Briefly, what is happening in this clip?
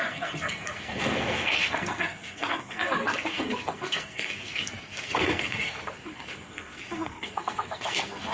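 Chickens clucking on and off.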